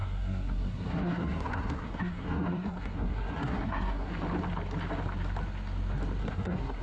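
Caterpillar excavator's diesel engine running steadily while its bucket works in riprap, with a rattling clatter of rocks and dirt from about half a second in.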